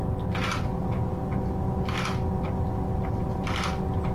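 DSLR camera shutter firing three times, short sharp clacks about a second and a half apart, faint over a steady low hum.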